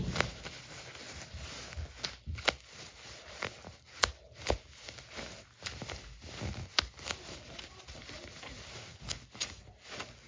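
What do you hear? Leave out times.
Hands squeezing and rubbing squishy toys, a plush-covered one and a foam one: soft fabric rustling and scratching with irregular small taps and clicks.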